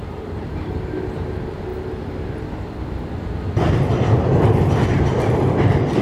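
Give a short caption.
Electric commuter trains with city street noise. A train rumbles and rattles loudly over a steel rail bridge, and later trains pass close by with the steady whine of their electric motors over the wheel noise.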